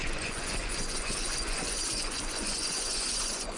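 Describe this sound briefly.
Spinning reel being cranked fast to wind in a hooked trout, its gears and bail giving a rapid fine clicking whir, over the rush of river current.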